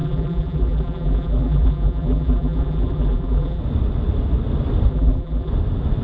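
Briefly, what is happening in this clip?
Vehicle driving at steady road speed on a paved highway: a continuous low rumble of road and wind noise.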